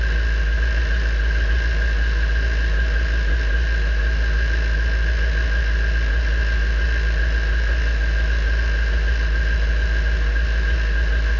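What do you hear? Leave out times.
Radical race car's engine idling steadily in neutral, a low even rumble with a steady high-pitched whine over it.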